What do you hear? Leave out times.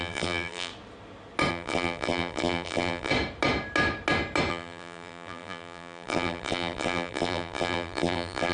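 Blacksmith's hand hammer striking a red-hot ring of iron (the eye of a bottle opener) over the horn of an anvil.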